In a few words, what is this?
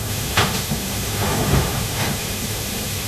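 stirring spoon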